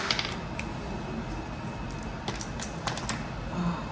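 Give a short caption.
A few light, sharp clicks and taps from small hard objects, in two short clusters.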